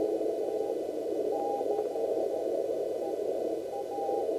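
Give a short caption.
Shortwave receiver audio through a narrow filter: a band of static with a Morse code tone keying on and off irregularly over it.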